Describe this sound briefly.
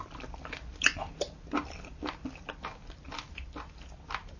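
Close-miked chewing of raw octopus: a steady run of wet, sticky mouth clicks and smacks.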